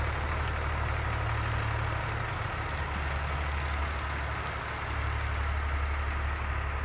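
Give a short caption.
Farm tractor's diesel engine running steadily with a deep, even hum.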